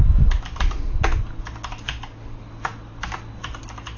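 Typing on a computer keyboard: irregular keystrokes, about four a second.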